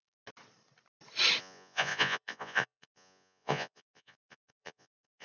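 Computer keyboard typing: keystrokes clicking in short irregular runs, with a brief soft rush of noise about a second in.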